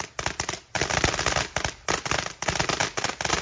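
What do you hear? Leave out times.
Consumer fireworks going off in a dense, continuous rapid crackle of pops.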